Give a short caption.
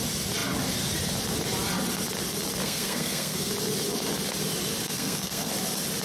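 Steam locomotives hissing steadily as they stand and move slowly around the depot, with a low steady hum underneath and a few louder soft puffs of exhaust.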